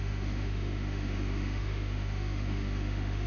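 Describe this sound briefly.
Honda Civic's turbocharged four-cylinder engine idling steadily through a newly built 2.5-inch exhaust with a muffler.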